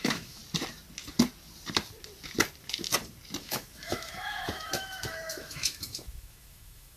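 Footsteps on a hard dirt yard, a run of sharp steps about every half second, with a rooster crowing once, one long call, about four seconds in. Everything cuts off abruptly near the end.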